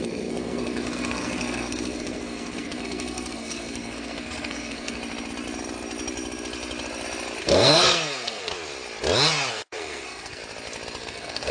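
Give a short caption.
Two-stroke chainsaw idling.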